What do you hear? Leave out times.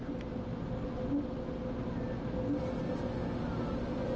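Metrolink commuter train running along the track, heard from inside a passenger car: a steady rumble with a constant hum, broken by scattered short knocks from the wheels and rails.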